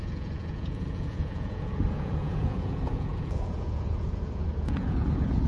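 Motorhome engine running with a low rumble, growing louder with a throbbing pulse about four and a half seconds in.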